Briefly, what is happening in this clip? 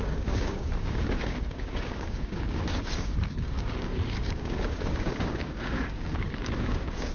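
Mountain bike descending a loose gravel and dirt trail at speed: a constant low rumble of wind on the action-camera microphone over the crunch of knobby tyres on stones, with irregular clicks and knocks from the bike rattling over bumps.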